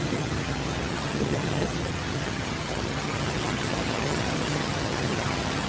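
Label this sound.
floodwater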